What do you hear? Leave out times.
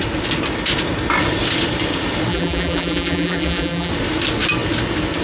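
Sliced garlic frying in hot cooking oil in a pan.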